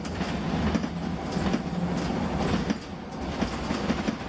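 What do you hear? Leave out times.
Scania L94UB bus's nine-litre five-cylinder diesel heard from inside the saloon, pulling hard while under way, its note climbing and dropping back several times as the ZF automatic gearbox changes gear. The body and fittings rattle throughout, and the engine sounds a bit rough.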